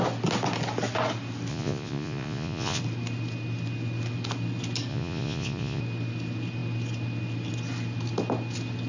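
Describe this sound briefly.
Packing tape on a cardboard box being slit with a hand-held blade and torn open.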